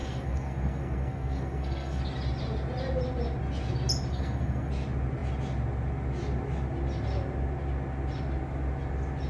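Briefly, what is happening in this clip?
Fischer's lovebirds chirping in many short, high calls over a steady low hum.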